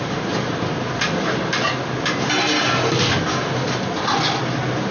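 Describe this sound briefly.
Stainless-steel idli mould plates clattering and knocking against the steamer and a steel serving plate as they are lifted out and handled with a cloth.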